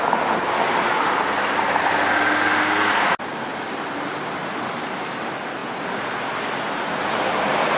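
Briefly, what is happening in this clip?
City street traffic noise: cars and minibuses passing, a steady rushing ambience with passing engine and tyre sounds.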